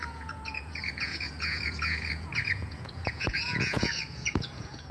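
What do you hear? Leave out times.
Swiftlets twittering in rapid, high chirps around a swiftlet house.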